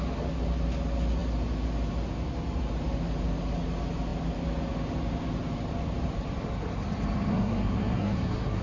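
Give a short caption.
Solaris Urbino III city bus's engine and drivetrain running, heard from inside the passenger cabin: a steady low drone with faint whining tones above it.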